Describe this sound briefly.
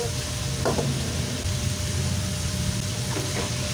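Diced meat and onions sizzling in a wok as a spatula stirs and scrapes through them.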